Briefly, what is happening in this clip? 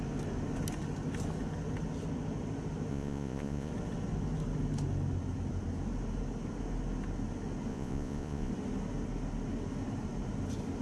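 Mitsubishi Pajero Sport 2.5 four-cylinder turbodiesel running under way and its tyres rolling on packed snow, heard from inside the cabin.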